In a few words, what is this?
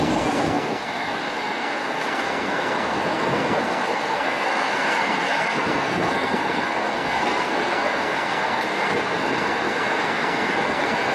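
freight train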